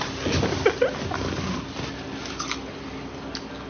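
A person chewing and eating with small mouth sounds in the first two seconds, followed by a few light clicks.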